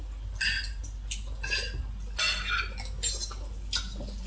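Spoons and forks clinking against dinner plates while eating, a few short separate clinks with the loudest about two and a half seconds in.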